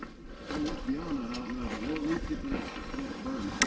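A person humming faintly, a low tone that wavers up and down for a couple of seconds, with one sharp click near the end.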